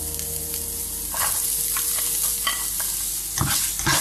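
Minced ginger and garlic sizzling in hot oil in a nonstick pan, the sizzle strengthening about a second in. A slotted spatula stirs them, knocking against the pan several times near the end.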